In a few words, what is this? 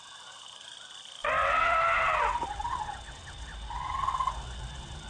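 elephant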